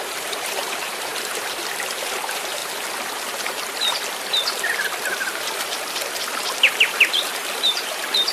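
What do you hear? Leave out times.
A shallow river rushing steadily over a stony bed. Birds call over it.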